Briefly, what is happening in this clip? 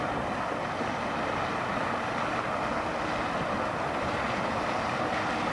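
A U.S. Coast Guard small response boat's outboard motors running steadily as it passes, mixed with wind on the microphone and open-water wave noise.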